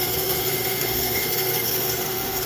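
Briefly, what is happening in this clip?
Rockwell Beaver (Delta 28-540) 16-inch band saw running steadily without cutting, its motor, open belt and pulleys humming and whirring. The blade runs on freshly fitted polyurethane wheel tires and the saw runs well on them.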